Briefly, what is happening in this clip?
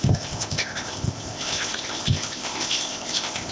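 Chef's knife cutting cherry tomatoes and basil on a wooden cutting board: a handful of soft knocks as the blade meets the board, over a steady background hiss.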